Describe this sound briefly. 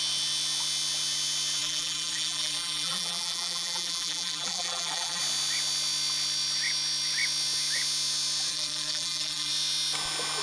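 Steady electrical hum with a high whine, the old camcorder recording's own noise, under soft intermittent splashing of water from an African elephant wading in a river.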